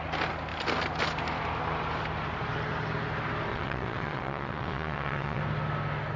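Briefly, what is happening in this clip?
Horse's hooves stepping through loose plastic debris, crackling and crunching.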